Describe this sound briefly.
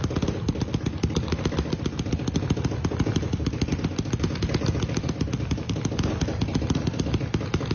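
Aerial fireworks going off.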